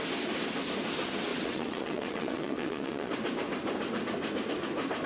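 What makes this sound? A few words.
steam train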